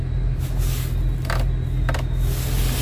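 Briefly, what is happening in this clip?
Scania R tractor unit's engine idling, a steady low hum heard inside the cab. A few short clicks from the dashboard climate-control buttons and knob being pressed.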